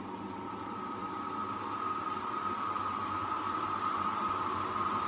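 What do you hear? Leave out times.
The 'Well to Hell' tape, claimed to be screams recorded from a Siberian borehole: a steady noisy roar.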